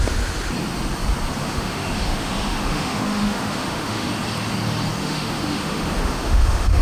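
Outdoor ambience with faint, repeated chirping of birds or insects over a steady background hiss. Low rumbles swell at the start and again near the end.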